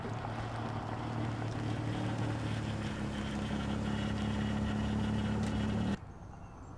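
A vehicle engine running with a steady low hum that slowly grows louder, then cuts off abruptly about five and a half seconds in. A few short bird chirps follow near the end.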